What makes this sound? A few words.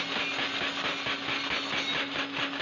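power hammer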